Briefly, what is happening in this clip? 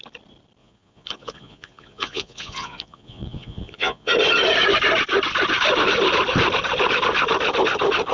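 Cow being milked by hand into a steel pail.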